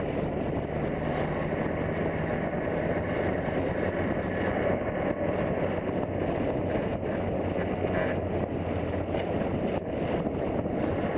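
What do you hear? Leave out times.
Volkswagen Golf Mk2's 1.8T turbocharged four-cylinder engine running as the car drives along, heard from on the bonnet above it, mixed with a steady rush of wind and road noise. The engine note shifts a little now and then with the throttle.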